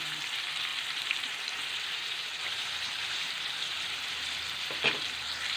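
Chicken pieces sizzling in hot oil with ginger, garlic and onion in a metal wok while being stirred with a wooden spatula: the sangkutsa sauté that sears the chicken before the broth goes in. A few short knocks of the spatula against the pan, the loudest about four and a half seconds in.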